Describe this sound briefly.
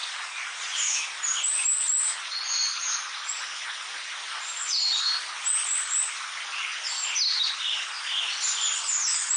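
Blue-and-white flycatcher fledgling calling: short, high notes that sweep downward, repeated at irregular intervals and at times several close together, over a faint steady forest hiss.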